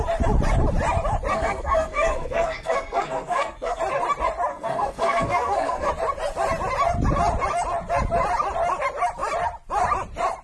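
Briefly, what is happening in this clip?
Several dogs barking over one another without a pause, holding a wild cat at bay.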